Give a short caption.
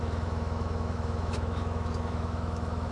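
Polaris RZR 800's twin-cylinder four-stroke engine idling steadily with the machine stopped.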